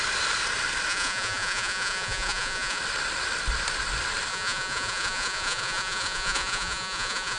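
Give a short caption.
Ice fountains (small sparkler fountains) hissing steadily as they burn, the hiss slowly getting quieter as they burn out one by one. A few soft low bumps come in between.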